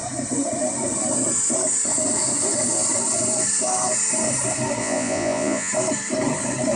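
Ultimaker 2 3D printer at work: its stepper motors whine in short pitched tones that change and break off every fraction of a second as the print head moves back and forth, over a steady fan hiss. A brief louder tone sounds right at the start.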